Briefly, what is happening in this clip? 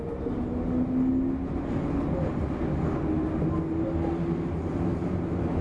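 Toei 5300 series subway train running, heard from inside the car: a rumble of wheels on track under the whine of the traction motors.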